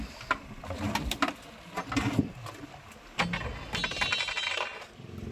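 Irregular sharp clicks, knocks and clatters as a hooked eel and its line and tackle strike the fibreglass fish box on a boat's deck, with a quick rattling flurry a little past three and a half seconds in.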